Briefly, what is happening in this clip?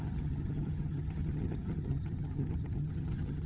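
Steady low rumble of wind and road noise picked up by a GoPro mounted outside a moving car.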